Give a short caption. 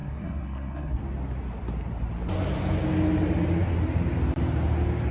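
City road traffic noise.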